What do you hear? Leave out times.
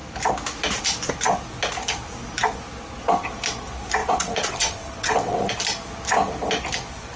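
Sharp, irregular metallic clicks and ticks as a hydraulic press pushes the outer sleeve of a Jacobs ball-bearing Super Chuck back onto its body.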